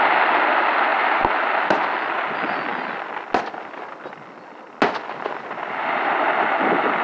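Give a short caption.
Aerial firework shells bursting at a distance.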